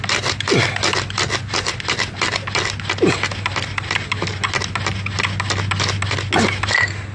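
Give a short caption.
Bow drill being worked fast: the wooden spindle squeaks and grinds in the fireboard notch with rapid, even back-and-forth strokes of the corded bow.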